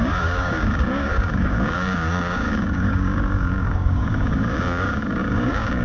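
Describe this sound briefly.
Kawasaki KDX 220 two-stroke single-cylinder dirt bike engine, heard up close from the bike, revving up and down continuously as it is ridden over a rough trail.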